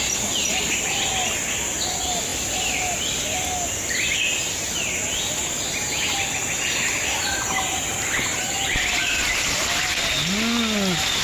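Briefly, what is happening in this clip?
Forest ambience of many small birds chirping and calling over a steady high insect drone.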